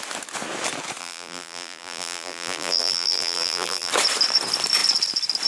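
Crunching and scraping on snow and ice, with many short crackles. About halfway through, a steady high-pitched whine joins in.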